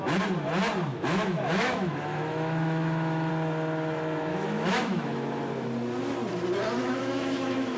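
Single-seater race car's engine blipped five times in quick succession, about two a second, then held at a steady fast idle, with one more sharp rev about four and a half seconds in.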